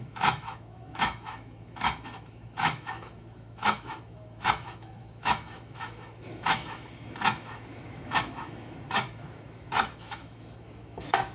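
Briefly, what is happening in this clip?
Chef's knife chopping vegetables on a wooden cutting board.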